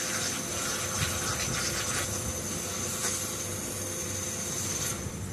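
A CNC plate-cutting machine running: a steady loud hiss with a high whine through it, over a low machine hum. The hiss and whine ease off about four and a half seconds in.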